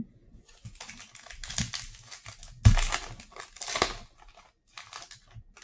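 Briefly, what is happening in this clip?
The foil wrapper of a 2020-21 Chronicles basketball card pack being torn open and crinkled by hand.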